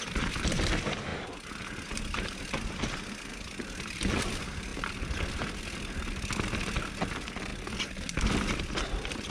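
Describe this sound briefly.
Mountain bike ridden fast downhill over a dirt trail: steady tyre and rolling noise with frequent knocks and rattles of the bike as it runs over bumps, rocks and roots.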